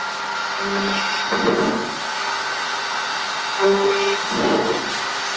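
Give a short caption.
CNC router spindle running with a steady high whine as it trims a thermoformed plastic part.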